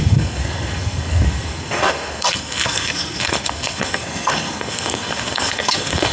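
Handling noise from a handheld camera: a low rumble of rubbing at first, then scattered light clicks and scrapes as fingers work right at the microphone.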